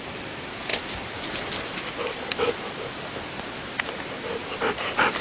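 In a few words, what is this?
dog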